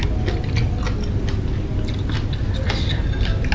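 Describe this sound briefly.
Close-miked mukbang eating: chewing and slurping of spicy boiled instant noodles.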